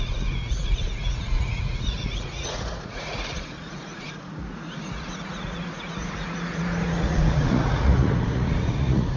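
Electric drive motor and gears of a 1/12-scale 2WD RC truck whining, the pitch wavering up and down with the throttle, as it drives and slides over loose dirt.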